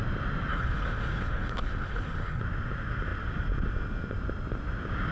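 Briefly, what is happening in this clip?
Wind rushing over a GoPro in flight under a paraglider: a steady buffeting rumble on the microphone, with scattered sharp clicks and knocks.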